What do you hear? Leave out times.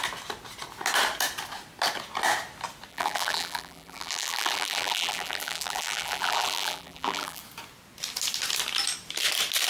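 POP MART blind-box packaging being unwrapped by hand, crinkling in irregular bursts with brief pauses.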